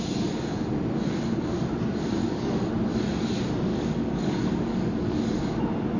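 Keihan 3000 series electric train standing at the platform, its on-board equipment running with a steady hum and a faint hiss that pulses about twice a second.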